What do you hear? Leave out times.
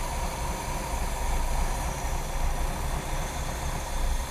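GM 5.7-litre (350) carburetted marine V8 running steadily while fogging oil is sprayed from an aerosol can into its carburettor, the spray hissing over the engine. The oil is being fed in to coat the engine's insides and make it stall, a winterizing step, and the engine keeps running.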